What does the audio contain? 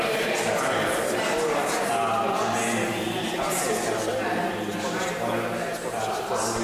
Soundscapes > Indoors
LNDN SOUNDS 008
Some snippets of talking recorded in an art gallery in central London. lots of overlapping echoing voices, mostly indiscernable. Unprocessed sound, captured with a Zoom H6
ambient, english, indoors, london